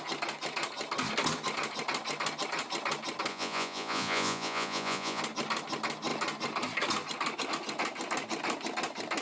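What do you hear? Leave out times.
Jaeger 2 hp hit-and-miss stationary engine running, a fast steady mechanical clatter as the flywheels carry it round.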